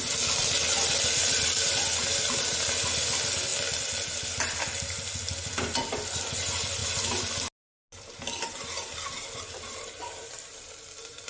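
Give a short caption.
Chopped onions sizzling as they fry in hot mustard oil in a pot, stirred with a metal ladle, with a few sharp clinks of the ladle against the pot.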